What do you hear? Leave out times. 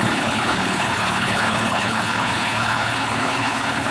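1997 Suzuki RF900R's liquid-cooled inline-four engine, just started, idling through its Yoshimura aftermarket exhaust.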